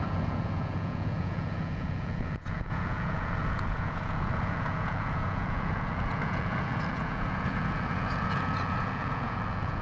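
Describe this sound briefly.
Shantui SD16E crawler bulldozer's diesel engine running steadily under load as it pushes soil with its blade.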